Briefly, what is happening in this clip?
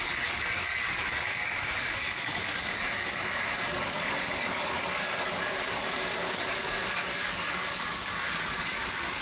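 Battery-powered TrackMaster Duck toy train running steadily, its small electric motor and plastic gears driving it along the track as it pulls coaches.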